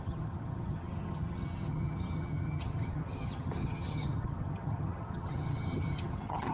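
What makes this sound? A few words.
bird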